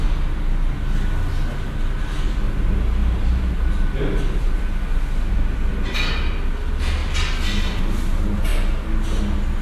lech, arlberg, mountain gondola
The Lech-Oberlech mountain Gongola ground station recorded in the early afternoon in winter time. The sound of the engine taht moves the steel rope, som passengers entering the hall passing the cashier, A Gondola arriving.
international sound scapes - topographic field recordings and social ambiences
Austria